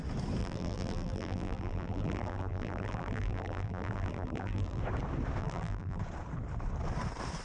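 Wind buffeting the microphone of a helmet-mounted camera during a fast ski descent, with skis scraping and chattering over hard, tracked snow in many short rattles.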